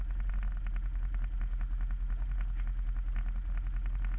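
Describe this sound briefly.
Quad bike engine idling steadily: a low, even hum with a fast, regular beat.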